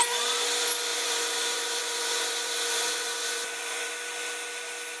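Ridgid R4513 jobsite table saw spinning up and then running at a steady, high-pitched whine while its spinning blade is slowly raised up through the PVC zero-clearance tape on the throat plate, cutting the blade slot.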